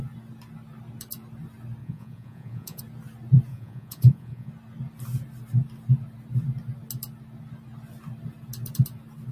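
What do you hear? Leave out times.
Typing on a computer keyboard: irregular key taps and clicks over a steady low hum.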